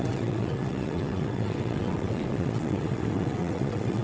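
Passenger train coaches rolling slowly along a station platform: a steady low rumble of wheels on rail, with no distinct beat.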